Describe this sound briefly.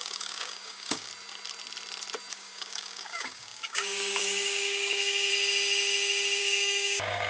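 A wooden stick stirs resin in a plastic cup, making scattered light clicks and scrapes.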